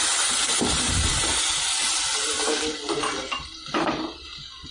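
Cubed cucumber sizzling in an aluminium pot, the sizzle dying away over the first three seconds as a little water has just been poured in. There is a knock about a second in and a few light scrapes of a wooden spoon being stirred near the end.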